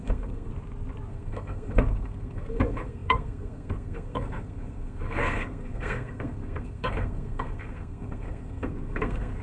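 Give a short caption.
Metal fork clicking and scraping against a ceramic plate while mashing steamed purple sweet potato, in irregular taps with a few louder clusters. A steady low hum runs underneath.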